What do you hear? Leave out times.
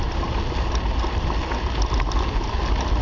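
Steady wind noise on a bike-mounted camera's microphone over the rumble of bicycle tyres rolling on a gravel road.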